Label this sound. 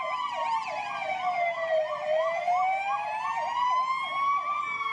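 police siren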